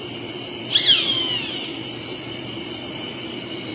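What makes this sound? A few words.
hawk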